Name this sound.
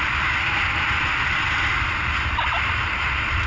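wind noise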